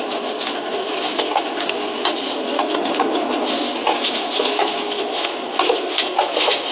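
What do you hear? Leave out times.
Cabin noise of an off-road vehicle driving over desert sand: a steady rumble-free hiss with many irregular sharp clicks and rattles.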